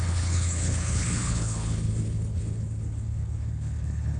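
Police escort motorcycles passing close, with a rushing pass-by that fades and drops in pitch in the first two seconds, over a steady low engine drone.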